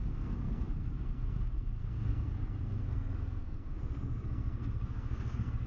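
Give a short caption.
Yamaha FZ-09's three-cylinder engine running under way, with heavy wind rush on the microphone.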